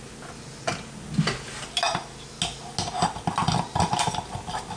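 Scattered light metallic clicks and clinks of a light fixture's hardware being handled at a ceiling box: the metal canopy and mounting screws tapping together. The clicks are sparse at first and come thicker in the second half.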